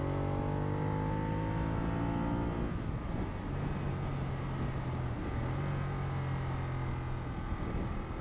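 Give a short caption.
Ducati Monster 821's L-twin engine running under way on the road, with wind noise over the microphone.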